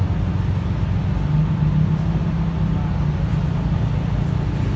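Steady low rumble with a faint hum, no voice over it.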